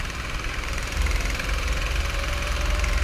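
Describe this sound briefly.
Go-kart's small engine running while the kart laps, heard from a camera mounted on the kart, with a steady low rumble underneath.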